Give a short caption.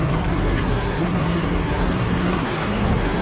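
Heavy vehicle engines running steadily under a loud noisy rush.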